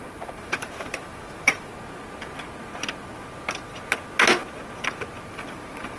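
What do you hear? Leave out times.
Irregular clicks and taps of plastic and metal parts of an HP Pavilion tx1000 laptop being handled and fitted back together by hand, a few of them sharper and louder than the rest.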